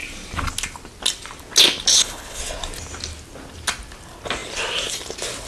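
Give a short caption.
Close-miked eating sounds: chewing and wet mouth noises with scattered sharp clicks.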